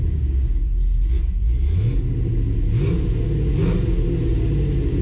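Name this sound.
truck engine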